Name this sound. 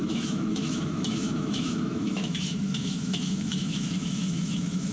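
wok stir-frying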